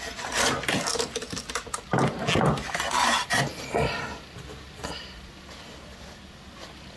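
Handling noise on a wooden model boat hull: irregular rubbing and scraping with a few light knocks for about five seconds, loudest about two seconds in, then quiet room tone.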